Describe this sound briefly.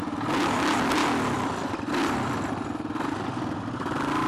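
Honda 250cc dirt bike engine, heard close up from the handlebars.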